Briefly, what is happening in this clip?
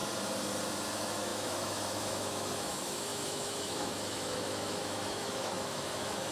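Wood-Mizer LT70 bandsaw sawmill running steadily, its diesel engine under load while the band blade cuts a board off a walnut log.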